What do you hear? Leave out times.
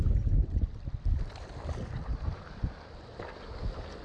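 Wind buffeting the microphone.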